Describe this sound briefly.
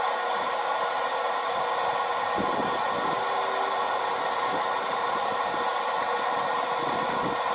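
Electric boat lift motor running steadily as it raises the boat in its slip, an even motor hiss with a faint constant whine.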